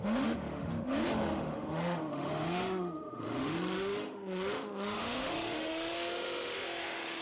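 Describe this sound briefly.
Police Ford Mustang's V8 engine revving hard, its pitch climbing and dropping again and again as it is driven through the gears and bends, with tyre squeal.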